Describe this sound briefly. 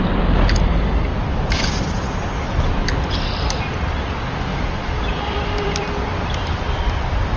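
A kayak paddled on a river: water splashing and lapping at the hull.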